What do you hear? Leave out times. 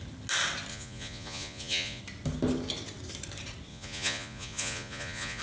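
Paper-foam puzzle pieces handled and slotted together: scattered short rustles, scrapes and clicks of the foam board.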